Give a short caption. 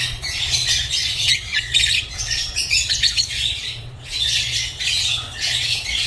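Lovebirds chattering: rapid, high-pitched squawks and chirps that run almost without a break.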